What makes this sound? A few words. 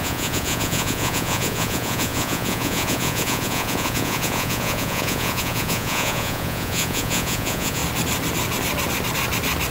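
pen on paper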